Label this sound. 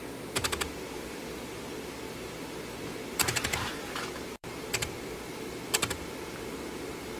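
plastic parts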